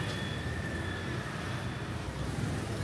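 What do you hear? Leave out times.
Steady noise of busy city street traffic, many engines running together with no single vehicle standing out.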